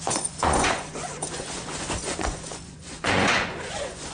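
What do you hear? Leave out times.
Toilet stall doors banging shut.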